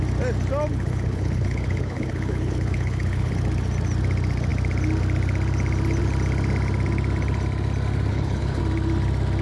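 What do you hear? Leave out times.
The engine of the open vehicle being ridden across grass, running steadily under way as a continuous low drone.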